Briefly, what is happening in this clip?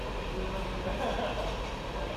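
Busy pit-garage ambience: a steady low rumble and hubbub with people talking in the background.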